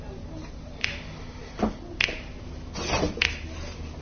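A few faint, sharp clicks and taps, with a brief rustle about three seconds in, as a person shifts on hands and knees on a thin exercise mat.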